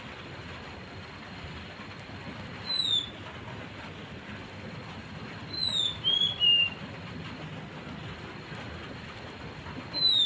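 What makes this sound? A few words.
magpie-robin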